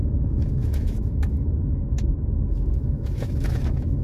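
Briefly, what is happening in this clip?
Car engine and road noise heard from inside the cabin while driving: a steady low rumble, with a few faint clicks now and then.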